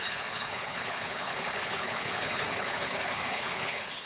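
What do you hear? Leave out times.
Wire harness braiding machine running, a loud steady metallic clatter from its circling bobbin carriers.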